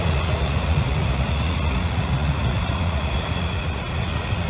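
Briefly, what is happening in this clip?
Grain train passing at speed behind an Aurizon ACN-class diesel locomotive.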